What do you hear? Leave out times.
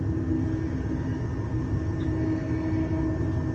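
Cab of an electric regional train rolling at low speed: a steady low rumble with a constant motor hum.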